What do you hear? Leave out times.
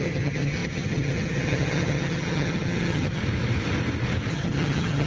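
Diesel tractor engine running steadily, a constant low hum.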